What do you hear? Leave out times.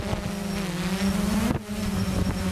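Small quadcopter drone's electric motors and propellers humming, heard from the drone itself, the pitch wavering up and down constantly as the motors change speed in gusty wind. Wind noise runs under it.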